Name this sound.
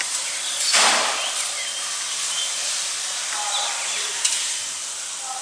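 outdoor ambience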